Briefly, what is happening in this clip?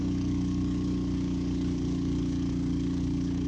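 440cc DuroMax single-cylinder gas engine swapped into an EZGO golf cart, running steadily under throttle as the cart drives along.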